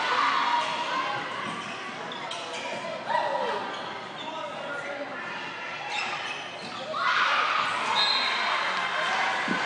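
Volleyball rally in an echoing school gymnasium: sharp ball hits over spectators' voices, with a louder burst of crowd shouting and cheering near the end as the point is decided.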